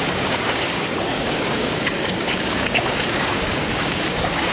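Shallow seawater washing and splashing around rocks: a steady rush with many small splashes through it.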